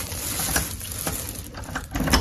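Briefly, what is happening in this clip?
Keys jingling on a key ring while a key is worked into and turned in a front-door deadbolt: a run of small irregular clicks and metallic rattles.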